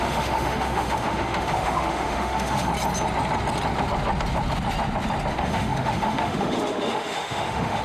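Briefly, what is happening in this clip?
Shantui DH17 crawler bulldozer at work pushing sand: its diesel engine running steadily under load, with the metallic clatter of its steel tracks.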